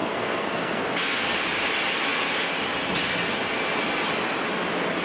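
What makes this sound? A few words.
rushing water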